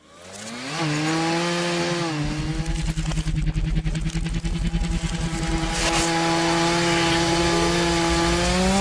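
Chainsaw motor running and its chain cutting through a plastic alarm clock, played in reverse. The steady hum fades in at the start, a fast rattle of the chain through the clock runs through the middle, and near the end the pitch drops away towards a sudden stop.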